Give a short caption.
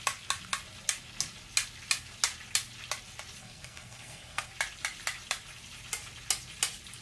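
A spoon stirring a thick mayonnaise-and-ketchup sauce in a ceramic bowl.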